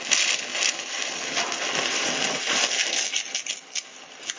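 Aluminum stick-welding arc from an Eagle 414 electrode, crackling and sizzling with irregular sharp pops.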